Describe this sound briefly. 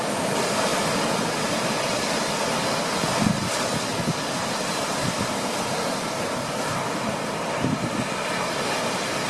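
Surf breaking and washing over a shallow sandy, rocky shoreline: a steady rush of waves.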